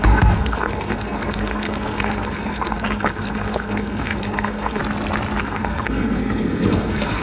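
A pot of thick vegetable soup simmering on the stove, with a steady bubbling and popping as the water given off by the water leaf cooks down and the soup nears done. A couple of sharp knocks come in the first half-second.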